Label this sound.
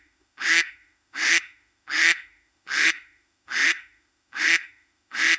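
duck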